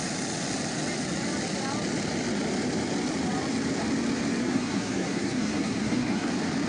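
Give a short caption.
Racing go-kart engines running together on a track.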